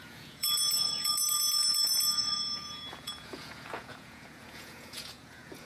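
A small bell rung several times in quick succession, starting suddenly about half a second in and ringing out for a second or so before fading.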